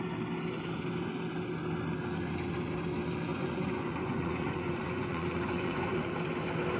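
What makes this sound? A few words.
combine harvester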